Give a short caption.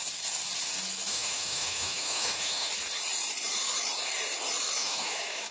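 A plug clicks into a power strip.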